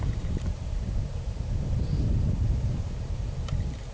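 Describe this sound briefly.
Low, fluctuating rumble of wind on the camcorder's microphone, with a few faint clicks.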